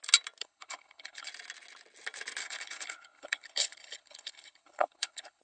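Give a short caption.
Hand tools and metal exhaust parts being worked on a motorcycle's stock exhaust: scattered clicks, taps and scrapes as the exhaust clamp is loosened and the silencer is handled.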